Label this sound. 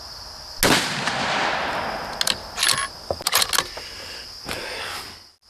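rifle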